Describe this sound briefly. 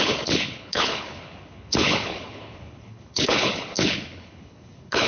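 Consumer aerial firework cakes going off. First the Breaker Megabanger cake fires a rapid string of loud reports and crackling.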